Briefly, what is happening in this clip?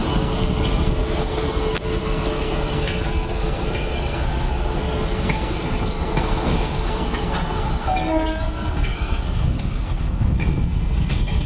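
WAP-7 electric locomotive and its passenger coaches pulling slowly out of a station past the listener: a steady rumble of wheels on rail.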